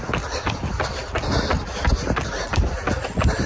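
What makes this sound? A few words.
footsteps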